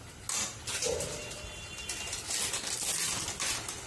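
Metal spatula stirring and scraping thick masala paste in a metal kadhai, with one sharp clink of the spatula against the pan about half a second in and scraping again a couple of seconds later.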